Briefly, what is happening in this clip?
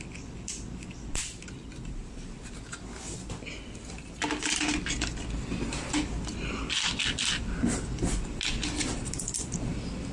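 Small plastic Lego-compatible building bricks being handled and pressed together: scattered faint clicks and light scraping.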